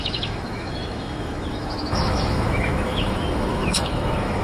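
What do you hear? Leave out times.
Small songbirds trilling.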